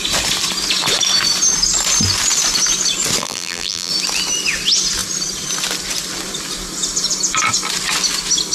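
Footsteps crunching and knocking over dry leaf litter and loose rocks, with small birds chirping and whistling in the bush, mostly in two spells.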